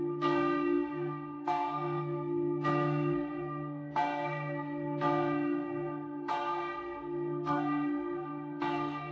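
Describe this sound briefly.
A single large bronze church bell swinging in full peal.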